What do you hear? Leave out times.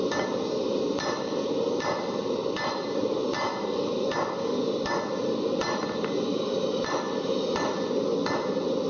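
Hand hammer striking a red-hot steel bar on a homemade mild-steel plate anvil, blow after blow in a steady rhythm, each strike ringing off the anvil.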